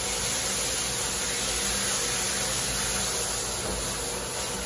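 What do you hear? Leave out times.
Handheld shower sprayer running water over a dog's coat and splashing into a stainless steel grooming tub, a steady hiss.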